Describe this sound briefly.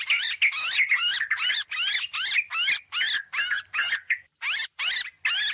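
Yellow-vented bulbuls (cucak trucuk) calling in a busy flock, with dense bubbling chatter, many birds overlapping almost without a break. This is a bulbul lure call (suara pikat) meant to draw the birds in.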